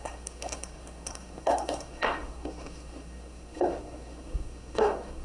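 Kitchen knife cutting through a peeled cucumber, the blade knocking on the cutting board about four times at uneven intervals, the last knock the loudest.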